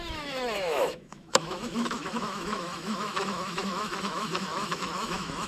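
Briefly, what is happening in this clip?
Baitcasting reel during a cast and retrieve: the spool whines as line pays out, the whine falling in pitch as the spool slows.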